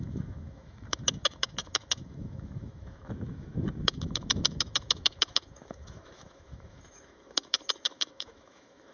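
Several short runs of rapid, evenly spaced clicks, about eight a second, over a low rumbling noise that fades about halfway through.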